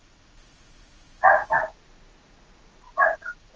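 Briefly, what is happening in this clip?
A dog barking faintly over a video-call line.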